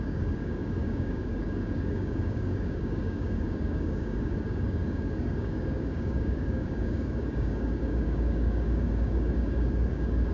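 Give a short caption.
Steady low rumble of a Thor Sanctuary campervan's engine and tyres, heard from inside the cab while driving slowly along a sandy dirt road, with a faint steady whine above it.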